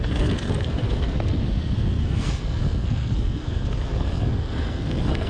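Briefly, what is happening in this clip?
Wind buffeting the microphone as a mountain bike rolls quickly down a gravel road, with tyres crunching over loose stones and scattered clicks and rattles from the bike.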